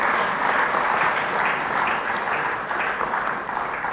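Hall audience applauding steadily, easing off gradually toward the end.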